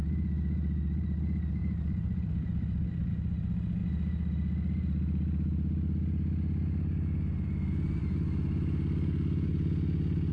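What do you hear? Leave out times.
Harley-Davidson V-Rod's liquid-cooled V-twin running steadily.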